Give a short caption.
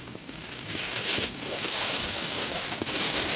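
Close-miked crunching and chewing of crisp food.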